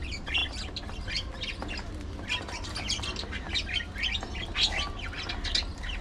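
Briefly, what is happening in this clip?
A flock of pet budgerigars chattering: a continuous stream of short, high chirps and squawks.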